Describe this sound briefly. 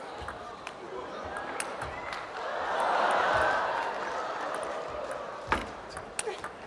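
Table tennis ball knocked back and forth in a long, fast rally, a steady run of sharp clicks off bats and table.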